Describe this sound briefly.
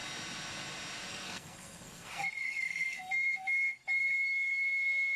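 A steady hiss.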